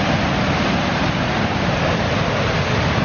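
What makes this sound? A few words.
waterfall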